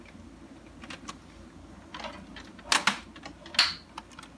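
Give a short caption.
Irregular clicks and clacks of plastic and metal parts in an opened Canon MF643 colour laser printer being handled by hand during disassembly.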